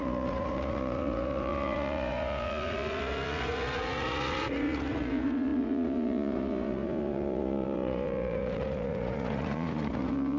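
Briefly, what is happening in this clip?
Sport motorcycle's inline-four engine at track speed, heard from on board. The revs rise, fall and swell again through a run of corners.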